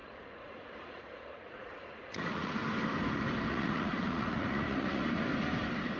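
A distant freight train of white tank wagons rolling past, a faint steady rumble. About two seconds in the sound jumps suddenly to a much louder, steady train noise with a thin high whine, as a red electric train moves away along the station track.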